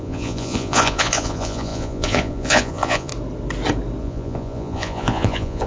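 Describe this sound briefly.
Hands handling Pokémon trading cards and a foil booster pack: scattered crinkles, rustles and light taps.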